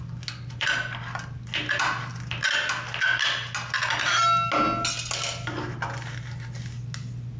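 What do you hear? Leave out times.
Metal scraper blade scraping and clicking in short, irregular strokes along a shower's corner joint and metal door frame, prying out old silicone sealant. A steady low hum runs underneath.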